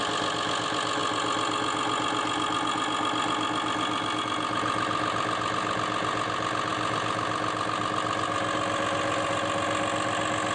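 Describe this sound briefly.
Diesel engine of a Cat M322C mobile excavator running at a steady speed, heard close up in its open engine bay.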